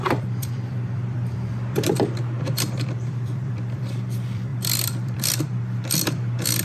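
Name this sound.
ratchet wrench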